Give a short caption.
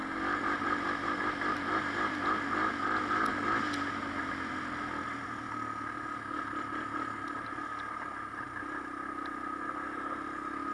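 Honda TRX250 ATV's single-cylinder engine running as it is ridden, its pitch wandering with the throttle.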